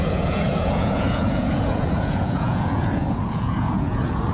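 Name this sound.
missile launch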